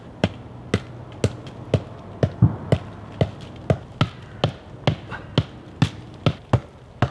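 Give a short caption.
Wooden stakes being driven into the ground with a wooden striker: a single knock.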